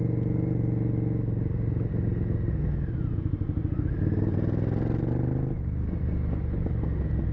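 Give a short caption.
Honda VTR V-twin sport-bike engine running under way, heard from the rider's seat. It pulls steadily.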